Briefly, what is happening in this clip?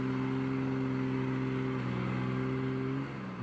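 Heavy truck engine running hard at high, steady revs while under load in deep mud.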